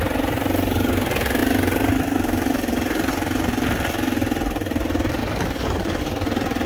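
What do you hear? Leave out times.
Engine of a small off-road vehicle running at a steady speed while driving across rough ground.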